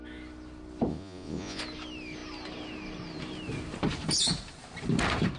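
Knocks and scrapes of a wooden stud-wall frame being racked and shifted on a plywood floor platform, with high squeaks in between. There is a sharp scrape about four seconds in and a heavy clunk about five seconds in.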